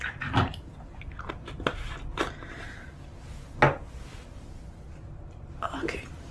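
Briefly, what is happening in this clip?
Make-up brush and face-paint supplies handled close to the microphone: scattered soft clicks and crackles.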